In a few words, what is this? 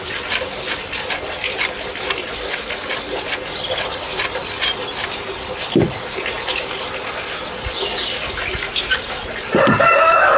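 rooster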